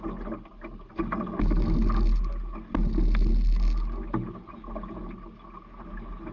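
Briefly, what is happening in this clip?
A canoe being hauled by hand through a shallow, stony river: water runs and splashes along the hull throughout.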